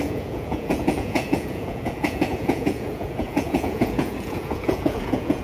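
Passenger coaches of an Indian Railways express running through a station at speed. The wheels clatter over rail joints and points in a quick, irregular run of knocks over a steady rumble.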